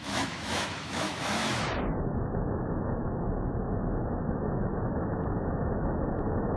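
Monster truck engine revving hard in several surges as it charges the ramp. About one and a half seconds in, the sound drops into a deep, muffled, drawn-out rumble as slow-motion playback stretches it.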